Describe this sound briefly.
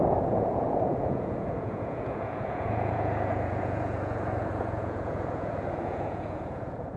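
Motorcycle riding at low city speed, its engine a steady low hum under wind rushing over the microphone.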